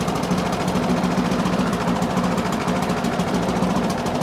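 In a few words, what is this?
lawn mower engine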